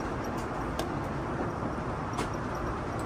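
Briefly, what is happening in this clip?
Steady airliner cabin noise in flight: an even rushing drone of engines and airflow, with a few light clicks from handling the card and tableware.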